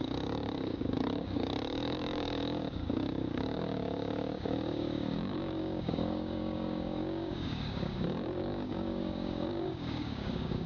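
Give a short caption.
Polaris Predator 500 ATV's single-cylinder four-stroke engine running hard around a dirt track, its pitch rising and falling again and again as the rider throttles up on the straights and backs off into the turns.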